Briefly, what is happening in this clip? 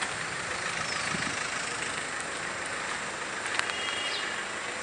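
Steady street traffic noise, an even hiss with no single engine standing out.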